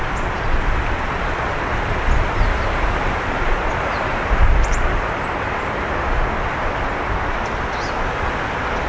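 Steady outdoor hum of distant city traffic, with irregular low rumbles and a few faint, short bird chirps.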